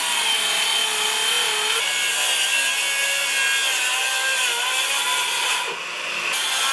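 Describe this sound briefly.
Handheld power saw cutting into the old wooden bathroom floor, running steadily with its pitch shifting as the load changes, in several passes.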